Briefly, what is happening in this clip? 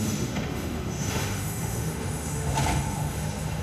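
Front-loader garbage truck's diesel engine running.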